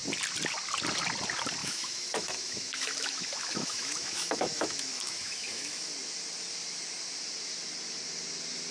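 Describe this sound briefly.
A kayak being paddled.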